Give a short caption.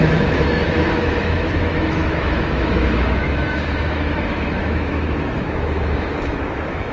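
Norfolk Southern freight train led by a GE Dash 9-44CW diesel locomotive.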